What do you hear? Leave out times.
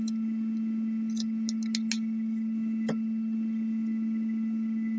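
A steady low tone hums at one unchanging pitch and is the loudest thing present. Over it come a few faint clicks and taps from an iPhone 7 Plus being handled as its display assembly is swung open.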